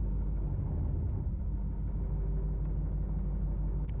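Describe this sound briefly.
Fishing boat's engine idling with a steady low hum, over wind and water noise.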